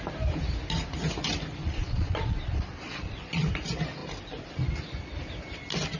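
Scattered clicks, knocks and scrapes of a spoon scooping papaya salad out of a clay mortar onto a plate, with a sharper knock and a short scrape about five and a half seconds in.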